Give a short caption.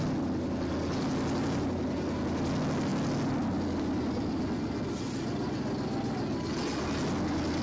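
Monster truck engine running steadily at low revs, loud, as the truck rolls slowly across pavement.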